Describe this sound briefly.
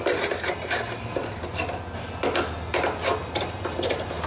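Scattered light metallic clicks and taps from hand work on a car's bare sheet-metal firewall, with bolts and parts being handled, over a low steady hum.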